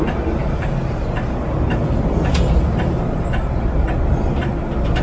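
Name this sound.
ticking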